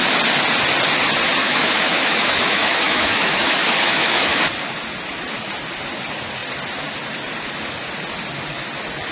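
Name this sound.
rain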